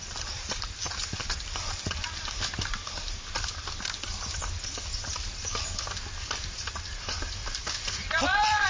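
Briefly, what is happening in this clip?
Running footsteps on a dirt and stony trail, a run of quick footfalls, with a steady low wind rumble on the microphone.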